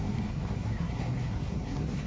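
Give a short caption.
Pickup truck's engine and road noise heard from inside the cab while it rolls slowly: a steady, loud low rumble.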